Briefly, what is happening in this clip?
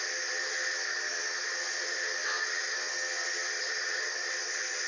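Foredom bench lathe running a core drill that grinds a hard stone into a sphere: a steady whir with hiss, played back at triple speed.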